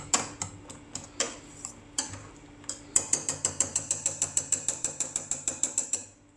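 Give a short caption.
Wire whisk clicking against a stainless steel saucepan while stirring a thick chocolate mixture with chopped nuts.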